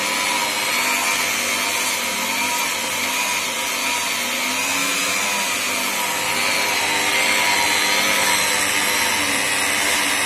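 Electric motor of a homemade dough mixer running steadily as its kneading hook turns dough in a steel bowl: a steady whine that wavers slightly in pitch over a constant hiss.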